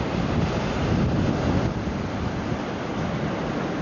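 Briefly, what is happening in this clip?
Heavy surf breaking and rushing on a beach, mixed with strong wind buffeting the microphone in a continuous loud roar.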